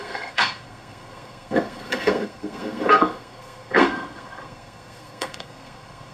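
Irregular metal knocks and clunks on a lathe's back-gear assembly as the back-gear shaft and casting of a Hendey 12-inch cone-head lathe are worked loose for removal: about eight short, sharp knocks spread out, the loudest a little past the middle.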